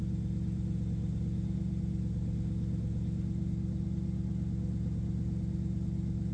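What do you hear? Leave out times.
A V8 with a catless Magnaflow exhaust is cold-started.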